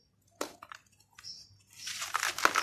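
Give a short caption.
Dry red dirt crunching and crumbling between bare hands, gritty soil pouring and sifting into a plastic basin of loose dry dirt, in repeated bursts.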